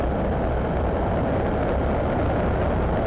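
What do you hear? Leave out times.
Kawasaki Ninja 650R parallel-twin running at road speed, with loud, steady wind noise over the microphone.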